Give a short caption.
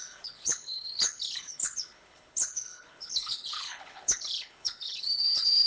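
Golden lion tamarins calling: rapid high-pitched chirps and trills.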